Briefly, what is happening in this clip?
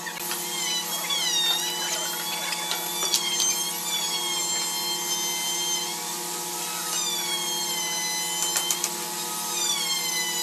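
High-pitched whine of a handheld electric power tool, its pitch repeatedly rising and falling as it speeds up and slows down. Beneath it is a steady hum of workshop machinery.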